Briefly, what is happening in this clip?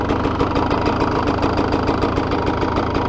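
Dirt bike engine revving hard, its pitch rising and falling again and again as the throttle is worked.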